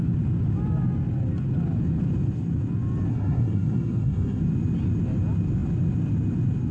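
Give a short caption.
Steady, loud cabin noise of a jet airliner climbing after take-off: a deep, even rumble of engines and airflow. Faint voices come through it.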